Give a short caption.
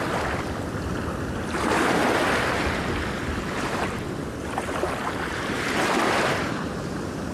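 Wind gusting over the microphone.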